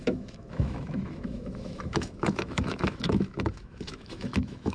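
Irregular knocks and clicks of a landing net and a freshly caught smallmouth bass flopping in it, bumping against a plastic kayak deck and the gear on it. The knocks come quickly from about one and a half seconds in.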